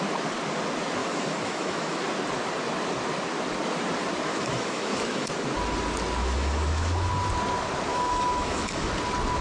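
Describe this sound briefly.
Small rocky mountain trout creek flowing over a riffle: a steady rush of water.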